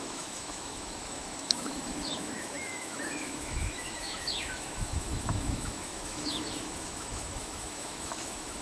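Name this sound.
outdoor ambience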